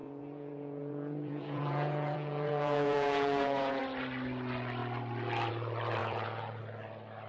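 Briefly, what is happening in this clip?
Extra 330 aerobatic plane's six-cylinder engine and propeller in flight through aerobatic figures.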